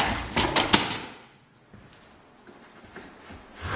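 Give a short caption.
A hand tool drawn along the edge of a panel, cleaning off the excess edge-banding tape.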